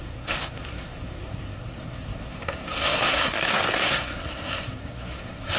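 Crumpled packing paper crinkling as a cat paws at it: a short rustle about half a second in, a longer, louder crinkling from about three to four seconds, and another short rustle near the end.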